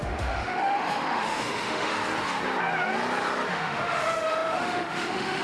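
Pickup truck drifting: tyres squealing in a wavering screech over the engine revving up and down as the truck slides sideways through the corner.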